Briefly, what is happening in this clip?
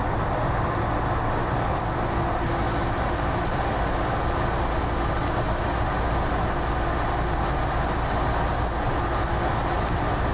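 Orlyval VAL rubber-tyred automated metro running, heard from inside the car.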